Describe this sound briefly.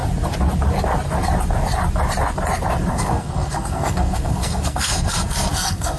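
A paintbrush brushing black acrylic paint back and forth across a canvas: a run of short scratching strokes.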